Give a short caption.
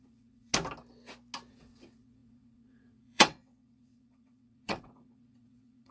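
Irregular sharp clicks and knocks of brass and steel clock parts being handled and fitted into the gear train of a lighthouse lens drive clock movement, about a dozen in all.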